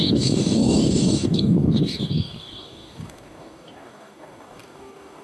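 Small songbirds calling: short high chirps and a buzzy, drawn-out call over crunching and rustling of dry grass and brush. About two and a half seconds in, the crunching stops and only quiet background with an occasional faint chirp remains.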